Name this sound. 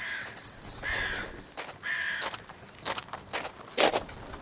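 crow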